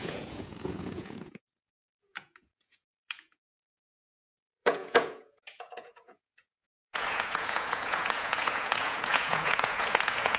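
Rustling as a folding light box is handled, a few sharp clicks a little past the middle, then from about two-thirds in a small group of people applauding.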